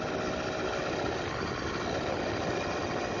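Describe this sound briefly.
Small two-stroke bicycle kit engine on a motorized tandem bicycle running while it is ridden along the road.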